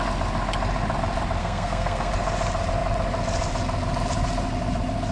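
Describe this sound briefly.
Farm tractor engine running steadily.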